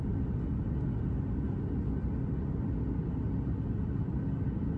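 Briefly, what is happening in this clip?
Steady cabin rumble of a Boeing 737 MAX 9 heard from an economy window seat: engine and airflow noise with a low steady hum.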